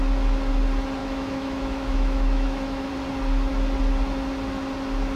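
Steady electrical buzz from the power supply running the amplifier test bench: a constant hum with a steady low rumble beneath. It comes from the power supply itself, not from the amplifier, crossover or speakers.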